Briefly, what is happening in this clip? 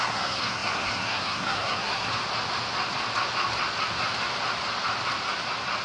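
Model railway trains running on the layout: a steady rattling whir of small locomotives and coaches travelling over the track.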